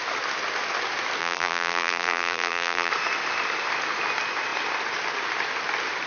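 Crowd applauding steadily after a line of a speech.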